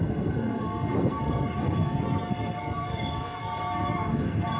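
A train's horn or whistle sounds a long, steady chord of several tones for about four seconds, then gives one short second toot, over the steady rumble and clatter of a moving train.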